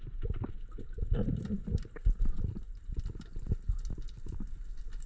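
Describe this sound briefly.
Muffled underwater noise picked up by a free diver's camera.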